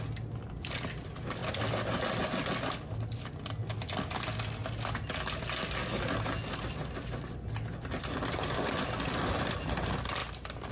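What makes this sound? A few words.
chocolate chips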